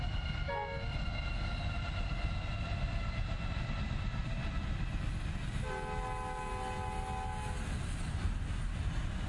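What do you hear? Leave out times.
Diesel-hauled Pacific National freight train approaching and passing.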